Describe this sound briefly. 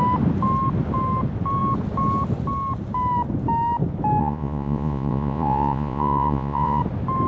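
Paraglider variometer beeping over wind rushing on the microphone.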